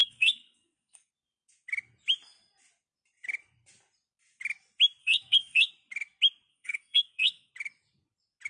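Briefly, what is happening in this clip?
Kutilang emas (ruby-throated bulbul) singing: short, bright, upward-slurred chirps in quick runs of three or four.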